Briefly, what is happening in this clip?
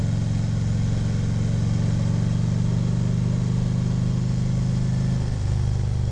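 A Harley-Davidson Ultra Limited's V-twin engine running under way.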